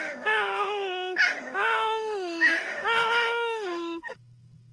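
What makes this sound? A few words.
howling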